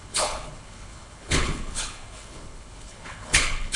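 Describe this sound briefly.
Sharp cracks of taekwondo uniforms snapping with each punch and kick as two people perform a pattern, with feet thudding on the foam mat.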